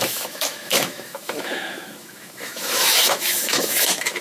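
Paper handled with a few light clicks and taps, then the sliding blade of a Fiskars paper trimmer drawn once along its rail, slicing the paper in a hiss just under a second long, followed by a few more clicks.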